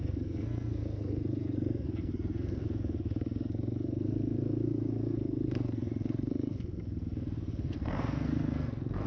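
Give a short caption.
Yamaha ATV's single-cylinder engine running on the move, its pitch rising and falling as the throttle opens and eases.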